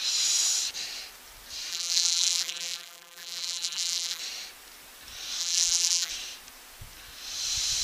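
Grey seal pup breathing through its nose at close range: five soft, breathy breaths, a little under two seconds apart.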